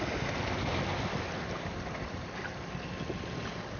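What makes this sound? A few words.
waves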